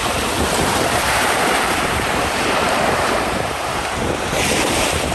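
Small waves lapping and washing up a shelly beach in a steady hiss, with one wash swelling just before the end. Wind buffets the microphone in a low rumble.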